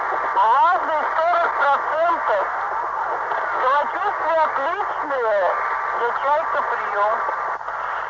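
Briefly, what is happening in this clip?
A voice heard as if over a radio: speech squeezed into a thin, tinny band, with a steady low hum beneath it.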